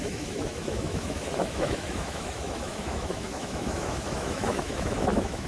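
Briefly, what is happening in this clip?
Rough-sea surf breaking and washing up a sandy beach in a continuous roar, with wind buffeting the microphone in a low rumble.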